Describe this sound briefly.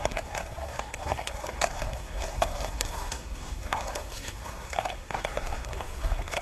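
Irregular light clicking and rustling throughout.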